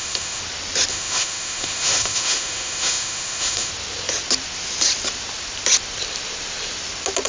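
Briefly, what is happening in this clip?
Light, scattered small clicks and scratching sounds over a faint steady hiss.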